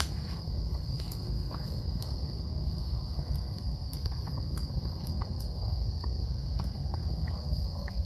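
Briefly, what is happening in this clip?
Steady high-pitched chorus of night insects, with scattered sharp ticks, a few of them louder.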